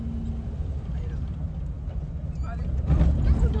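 Car cabin noise while driving: a steady low rumble of engine and road, swelling louder about three seconds in.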